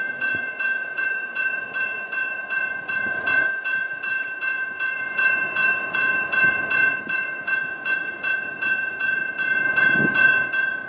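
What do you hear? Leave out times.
A grade-crossing warning bell rings on and on at a steady, rapid rhythm.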